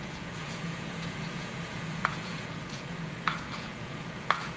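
Stone pestle grinding a spice paste on a flat stone mortar (cobek), with three sharp stone-on-stone knocks in the second half, over a low steady hum.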